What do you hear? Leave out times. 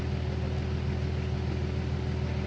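Off-road 4x4's engine idling steadily at close range.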